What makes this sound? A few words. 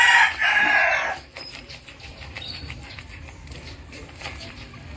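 rooster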